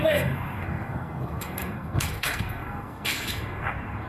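Several sharp cracks or knocks, the loudest two about a quarter second apart a little after two seconds in and another over a second later, with a brief voice right at the start.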